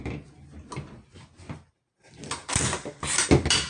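Action of an American Tactical Omni Hybrid polymer AR pistol worked by hand. Light clicks and rattles come first, then from about halfway several louder metallic strokes as the charging handle is pulled back and the bolt carrier slides and snaps forward. The action is stiff from friction, and a cleaning has helped it only a little.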